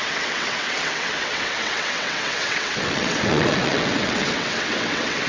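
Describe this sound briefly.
Steady rain falling.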